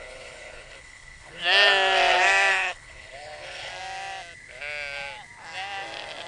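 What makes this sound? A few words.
livestock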